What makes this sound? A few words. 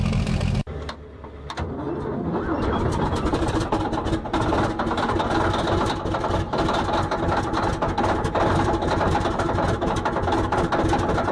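diesel engine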